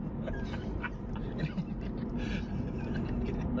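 Steady low rumble of road and engine noise inside a moving car's cabin, with laughter over it.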